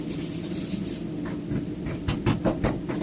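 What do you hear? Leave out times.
Hands pressing and rolling pieces of dough on a floured wooden tabletop.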